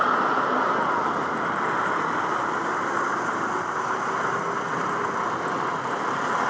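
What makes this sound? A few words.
jet engine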